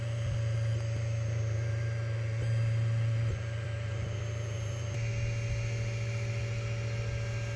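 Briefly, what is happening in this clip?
Sculpfun S9 diode laser engraver at work: a steady hum from its module cooling fan and motion motors, changing abruptly in pitch and level several times.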